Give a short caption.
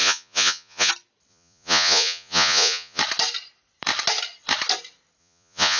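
FNX-45 airsoft pistol firing shot after shot in four quick strings of sharp cracks, with short pauses between the strings. The last string is the fastest and loudest.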